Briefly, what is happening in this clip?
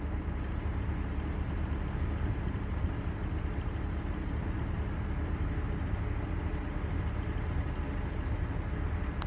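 Car engine idling steadily during a cold-weather warm-up, a low even rumble.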